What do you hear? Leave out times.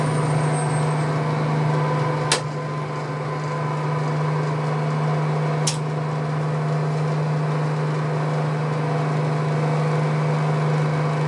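Steady low hum of a standing locomotive's cab equipment.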